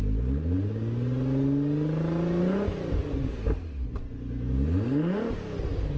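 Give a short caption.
Nissan GT-R R35's twin-turbo 3.8-litre V6 revved repeatedly at a standstill through a GTC Titan 4-inch exhaust with non-resonated mid pipe and downpipes.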